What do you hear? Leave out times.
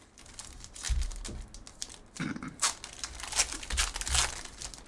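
A foil trading-card pack being torn open by hand, its wrapper crinkling and crackling irregularly, with some card and cardboard handling.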